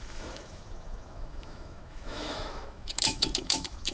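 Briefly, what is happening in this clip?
Homemade ratchet-strap hand winch being cranked under load.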